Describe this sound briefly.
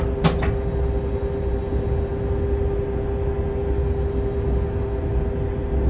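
Freight locomotive heard from the cab while rolling slowly through a rail yard.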